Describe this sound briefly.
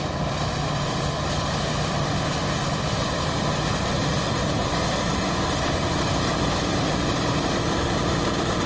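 Claas Dominator 108 combine harvester running under load while harvesting corn: engine and threshing machinery make a steady, many-toned drone.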